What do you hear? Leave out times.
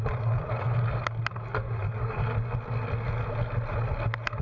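Steady wind rumble and rolling noise on a cyclocross bike's handlebar-mounted camera at race speed, with a constant low drone and many small knocks and rattles as the bike bumps over rough ground.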